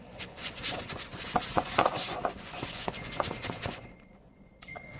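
Cotton swab scrubbing inside a fabric pencil case while hands brush against the zipper: irregular scratching and rubbing close to the microphone. It stops about four seconds in and is followed by a single click.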